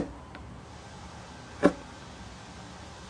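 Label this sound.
knife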